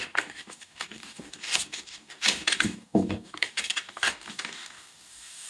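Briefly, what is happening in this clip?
Large wall-art sticker sheet and its paper backing rustling and crinkling as they are handled and peeled apart, in irregular bursts with sharp crackles.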